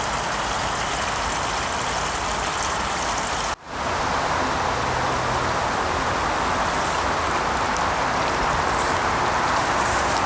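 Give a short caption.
A small stream's water running over stones and snagged branches, a steady rushing. It is broken by four brief, sudden gaps.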